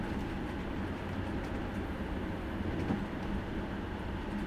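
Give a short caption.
Coach bus heard from inside the cab while driving: steady engine and road rumble with a low hum, and a few brief rattles and knocks from the bodywork.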